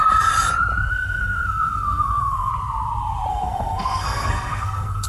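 Emergency vehicle siren wailing, its pitch rising slowly, falling over a couple of seconds, then rising again.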